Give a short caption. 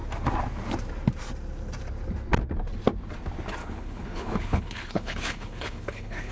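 Car cabin ambience: the steady low rumble of a car heard from inside.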